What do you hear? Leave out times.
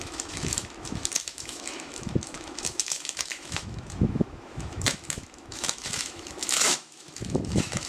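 Clear plastic wrapping crinkling and rustling as it is handled and pulled off a new padded pet bed, full of irregular sharp crackles, with a few dull low thumps from handling.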